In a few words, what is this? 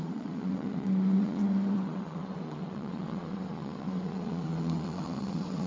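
engine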